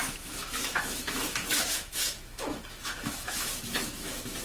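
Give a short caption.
Fine 600-grit sandpaper on a soft pad rubbed by hand over the painted canvas hull of a canoe, wet-sanding between finish coats before the final coat: a string of short, irregular scratchy strokes.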